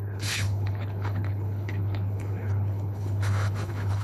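Handling and rustling noise: a short, sharp hiss about half a second in, then faint clicks and rustles, over a steady low hum.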